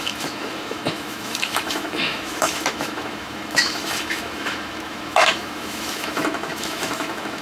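Potato masher working boiled potatoes and sweet potato in a stainless steel bowl: soft squishing with scattered clinks of metal against the bowl, the sharpest a little before five and a half seconds in.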